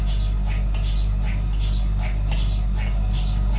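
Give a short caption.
Sumitomo pulse tube cryocooler running.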